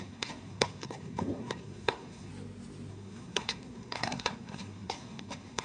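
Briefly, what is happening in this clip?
Plastic knife cutting and scraping kinetic sand in a plastic tub.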